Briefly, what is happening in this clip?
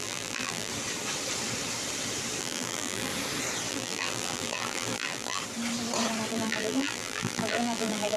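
Chicken and vegetables sizzling in a hot pan while a metal spoon stirs them, with frequent clicks and scrapes of the spoon against the pan.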